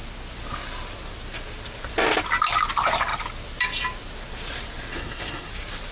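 Paintbrush rinsed in a glass jar of water: faint water sounds and a single sharp clink of the brush against the glass, ringing briefly, about four seconds in.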